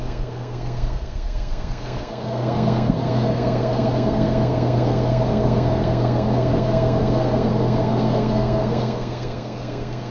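Feed truck engine running and driving its hydraulic unloading augers, a steady hum as ground feed is augered out of the truck box. A steady whine joins in about two and a half seconds in and drops away near the end, and there is a single knock shortly before the end.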